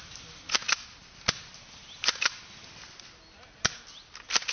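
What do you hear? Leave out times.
Airsoft guns firing single shots in an irregular exchange: about eighteen sharp snaps, some in quick pairs.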